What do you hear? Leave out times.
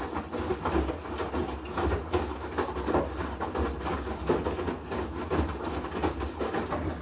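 Haier I-Pro Series 7 front-loading washing machine tumbling a wet load in its main wash: water sloshing and laundry dropping in the drum in irregular splashes and soft thuds, over a steady low hum.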